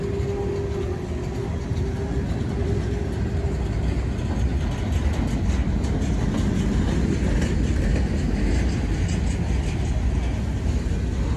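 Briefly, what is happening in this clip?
Freight cars (boxcars and autoracks) rolling past at speed: a loud, steady rumble of steel wheels on rail with clicks and clanks from the rail joints.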